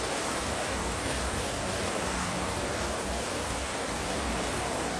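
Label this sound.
fountain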